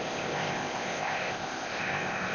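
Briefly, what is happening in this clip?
Heavy trucks driving past one after another in a convoy, their diesel engines running as they pull away, with the exhaust sound swelling as each one passes.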